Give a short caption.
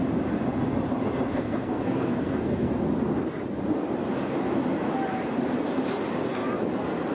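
BNSF double-stack intermodal freight train's container cars rolling past: a steady rumble of steel wheels on the rails, with repeated clicks as the wheels run over the track.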